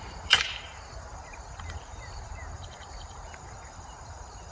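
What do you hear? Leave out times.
Moose antler tool striking the edge of a flint spear point during final shaping and sharpening.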